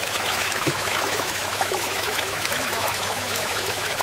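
Floodwater running, a faint steady wash.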